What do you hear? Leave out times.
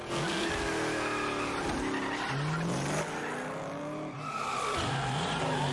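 Several muscle car engines revving hard as the cars race, their pitch rising and falling and overlapping, with tyres squealing and skidding as the cars slide through a turn.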